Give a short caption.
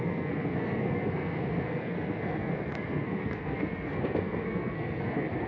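Passenger train running at speed, heard from inside a coach: a steady rumble of wheels on the track mixed with rushing air.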